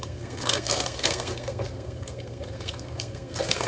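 Snack packaging crinkling as a hand rummages in an opened box of bite-size graham crackers, in a cluster of crackles from about half a second to one and a half seconds in and another brief one near the end.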